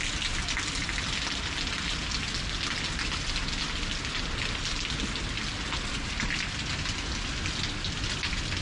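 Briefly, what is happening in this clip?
Steady rain falling, with scattered drops ticking close by, over a low steady rumble.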